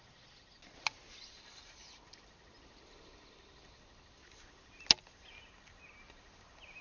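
Two sharp clicks about four seconds apart from a Lew's Super Duty baitcasting reel being handled, over faint steady outdoor noise.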